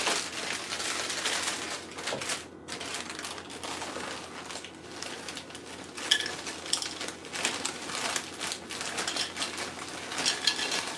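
Dry Cinnamon Toast Crunch cereal being handled and poured into a bowl: rustling packaging and many small rattling clicks, with one sharper clink about six and a half seconds in.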